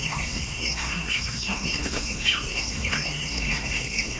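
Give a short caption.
A flock of young broiler chickens peeping and chirping, with many short high calls overlapping continuously and a few louder calls now and then.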